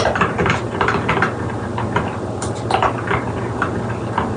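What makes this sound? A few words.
spoon stirring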